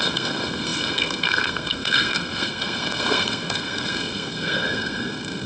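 Winter jacket fabric rustling with small handling clicks, and one sharp click about one and a half seconds in.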